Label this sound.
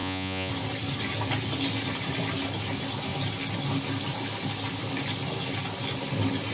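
water tap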